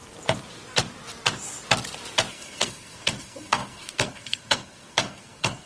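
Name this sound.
knife chopping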